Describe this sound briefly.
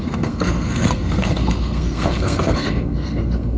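Loose hole-punched paper sheets handled and flipped over by hand.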